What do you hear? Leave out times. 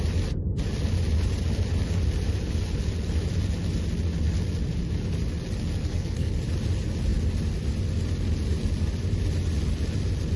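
Very heavy rain drumming on a moving car together with tyre and road noise on the flooded motorway, heard from inside the cabin as a loud, steady rushing hiss over a low rumble.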